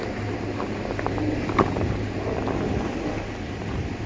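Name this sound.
machine hum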